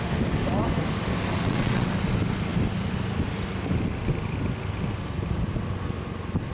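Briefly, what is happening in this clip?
Road traffic: engines of a truck, buses and motorcycles with a steady low engine drone.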